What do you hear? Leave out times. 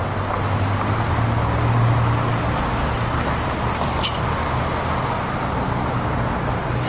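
Three bursts of a handheld power tool working on the site's steel and timber, each winding up and falling away in pitch, over steady noise of heavy machinery and street traffic.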